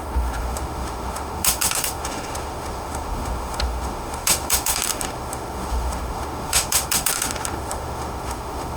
Sound effects > Objects / House appliances
PLASImpt-Blue Snowball Microphone, MCU Button, Drop Nicholas Judy TDC
A button being dropped.